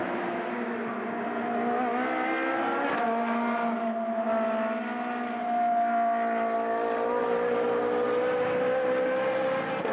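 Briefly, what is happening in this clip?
Ferrari 458 Challenge race car's naturally aspirated V8 accelerating past and away at full throttle.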